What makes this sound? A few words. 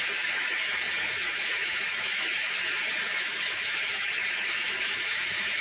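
applause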